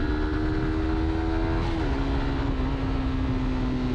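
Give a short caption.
Suzuki GSX-R125's single-cylinder four-stroke engine pulling away from low revs and accelerating through the gears: its pitch climbs.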